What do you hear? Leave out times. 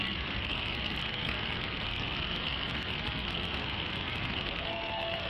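Waterfall pouring into churning white water: a loud, steady rush of water.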